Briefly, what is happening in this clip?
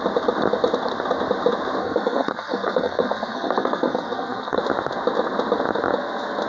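Alstom Citadis Dualis electric tram-train running between stops, heard from the driver's cab: a steady running noise of the train on the rails, with many small clicks and rattles throughout.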